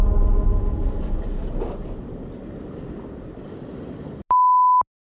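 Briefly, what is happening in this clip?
An edited-in cinematic boom.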